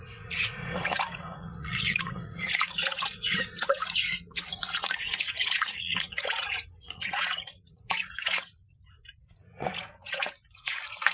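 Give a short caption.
Water splashing and sloshing in a shallow basin as an African catfish thrashes.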